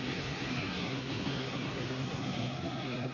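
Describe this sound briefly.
Airbus A400M's Europrop TP400-D6 turboprop engines starting up.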